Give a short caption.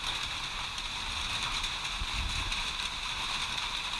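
Heavy rain falling steadily, a constant even hiss, with occasional low wind rumbles on the microphone.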